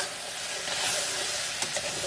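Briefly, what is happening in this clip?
Kangkong (water spinach) stalks sizzling in a hot pan as they are stir-fried and mixed, with a steady frying hiss and a utensil knocking and scraping against the pan now and then.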